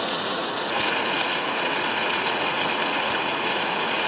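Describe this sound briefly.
Gas-shielded spray-arc welding with a 307-type metal-cored wire on a dedicated synergic curve. After a low hum.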